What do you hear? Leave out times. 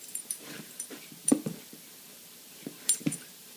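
An Italian Greyhound and a Bengal cat play-fighting on a rug: faint, scattered scuffles and soft thumps, with a few brief dog sounds.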